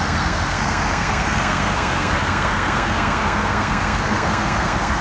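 An engine idling steadily: an even low rumble with a steady hiss over it.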